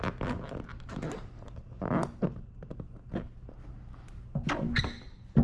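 Wet paint protection film being handled on a car's rear hatch: scattered squeaks, crinkles and light taps as the film is lifted and pressed down with a plastic squeegee, over a faint steady hum, with a brief louder low tone near the end.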